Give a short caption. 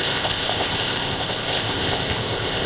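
Chopped onion sizzling in melted butter in a wok: a steady frying hiss.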